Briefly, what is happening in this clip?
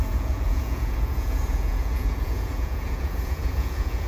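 Canadian Pacific freight train rolling past: a steady, loud low rumble of diesel locomotives and freight cars on the rails.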